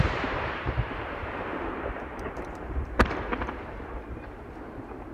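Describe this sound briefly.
Aerial firework shells bursting.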